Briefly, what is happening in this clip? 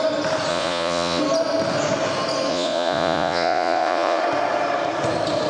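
Sounds of a basketball game in a large sports hall: a ball bouncing on the wooden court, trainers squeaking sharply a couple of times, and players' voices calling out.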